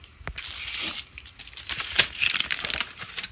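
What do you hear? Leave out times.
Aluminium foil wrapper of a giant Hershey's chocolate bar being peeled back by hand, crinkling and tearing. A few scattered crinkles come first.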